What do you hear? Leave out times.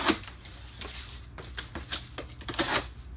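Utility knife slicing slits into a sheet of corrugated cardboard.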